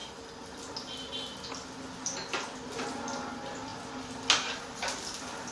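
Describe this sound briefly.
Chunks of onion sizzling in hot oil in a frying pan, with a spatula scraping and knocking against the pan a few times as they are stirred.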